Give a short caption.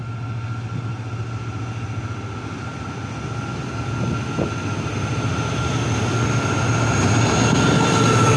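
A freight train of empty flat wagons passes behind a QSY-class diesel-electric locomotive.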